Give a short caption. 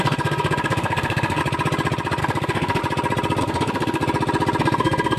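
Outrigger fishing boat's small inboard engine running steadily under way with a fast, even chugging.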